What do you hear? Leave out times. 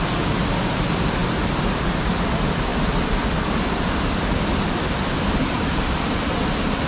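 Waterfall pouring steadily: a loud, unbroken rush of falling water with no change in level.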